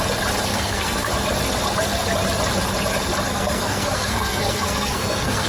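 A thin stream of water from an outboard motor's leg trickles and splashes steadily into a tub of water.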